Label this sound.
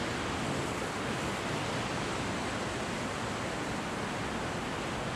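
river rapids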